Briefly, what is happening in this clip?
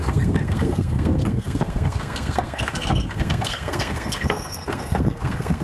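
Pairs of horses walking past pulling wooden covered wagons: steady hoofbeats with the knocks and rattles of harness and iron-rimmed wagon wheels.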